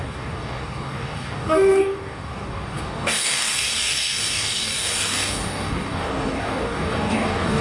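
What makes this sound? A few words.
freight train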